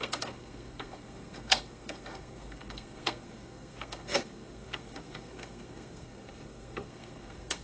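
Irregular small clicks and taps of hands handling a zipper and fabric at a sewing machine's presser foot, with one sharper click about one and a half seconds in. The machine itself is not stitching.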